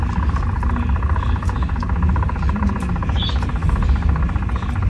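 Small electric cup-turner motor humming steadily as it turns the tumbler, with faint scattered ticks. A brief louder rustle comes near the end.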